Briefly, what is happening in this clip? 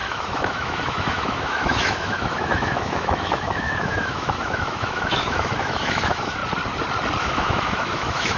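Wind buffeting the microphone over the steady running noise of a moving vehicle, with a few faint clicks.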